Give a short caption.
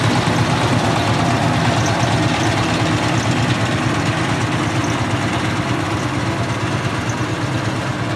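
Single-cylinder diesel engine of a boat-hull rice-field tiller running steadily as the machine drives along the road.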